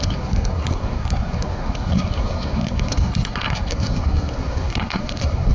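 Squirrels scrabbling and handling food close to the camera: scattered sharp taps and scratches, with a quick run of clicks about three seconds in and another about four and a half seconds in, over a low steady rumble.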